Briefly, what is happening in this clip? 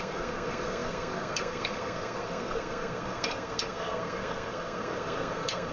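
Food sizzling on a street-stall flat-top griddle, with about ten sharp metallic clicks of spatulas tapping and scraping the hot plate at irregular moments.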